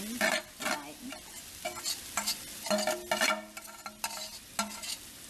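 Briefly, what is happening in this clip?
Chopped green onion sizzling in hot oil in a nonstick frying pan, a steady hiss throughout.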